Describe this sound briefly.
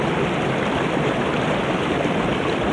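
Shallow rocky mountain stream running over boulders in small cascades: a steady, even rush of water.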